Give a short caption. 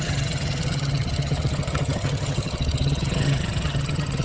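Motorcycle engine running under the rider as the bike is ridden over a rough dirt track, its revs rising and falling with the throttle.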